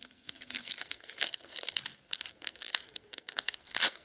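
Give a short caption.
A baseball trading card pack wrapper being torn open and crinkled by hand.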